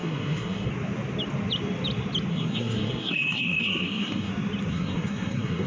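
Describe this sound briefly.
Chickens feeding from a steel bowl of cooked rice.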